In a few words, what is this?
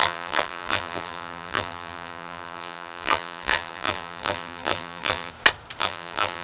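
wood striking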